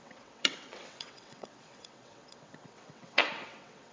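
Light clinks and taps of laboratory glassware: a sharp clink about half a second in, a few small ticks, then a louder ringing clink near the end.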